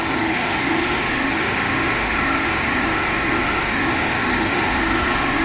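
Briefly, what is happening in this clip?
Vacuum pump of a wiped film distillation unit running, a steady mechanical drone with several constant tones that does not change.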